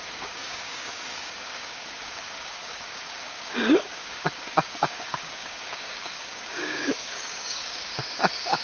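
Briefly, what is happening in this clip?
Steady rush of a shallow burn flowing over stones, with scattered splashes and knocks, some in quick runs, from someone wading through the water.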